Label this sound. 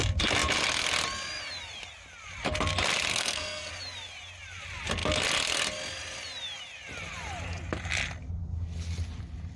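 impact wrench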